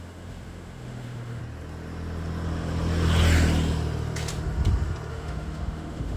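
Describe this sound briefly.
A motor vehicle drives past close by.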